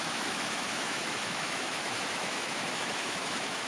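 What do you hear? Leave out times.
Mountain stream cascading over rocks: a steady, full rush of falling water.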